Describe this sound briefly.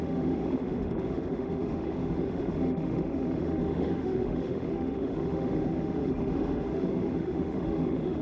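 Cabin noise of a Boeing 737-500 taxiing, its CFM56-3 engines at low taxi power: a steady, even rumble with a faint hum, with no spool-up.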